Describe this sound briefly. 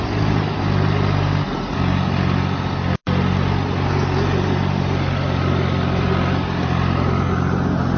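Turbocharged tractor diesel engine running steadily under heavy load while it drags a weighted 20-disc harrow through the soil.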